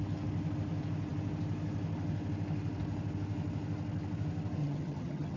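Mademsa Fuzzy Logic top-loading washing machine on its spin cycle: the motor and spinning drum give a steady hum over a low rumble.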